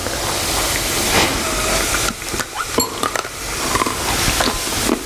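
Homemade corn-flour nachos deep-frying in hot peanut oil: a steady sizzle with scattered pops and crackles.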